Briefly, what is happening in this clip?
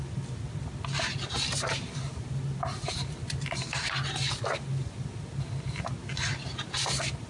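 Pages of a large hardcover photo book being turned by hand one after another: brief, irregular paper swishes and rustles, some ending in a light slap as the page lands, over a faint steady hum.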